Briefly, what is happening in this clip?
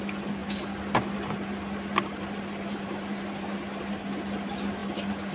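A steady low hum over a soft background hiss.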